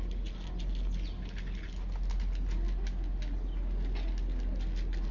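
Cats eating dry kibble from plates: irregular, sharp crunching clicks of chewing over a steady low hum.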